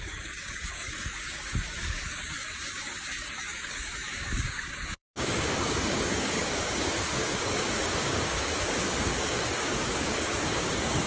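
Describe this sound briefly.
Waterfall rushing.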